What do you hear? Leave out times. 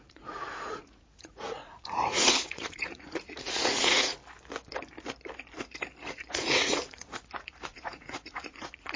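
Close-miked eating.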